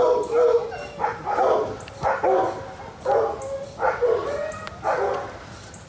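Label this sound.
dog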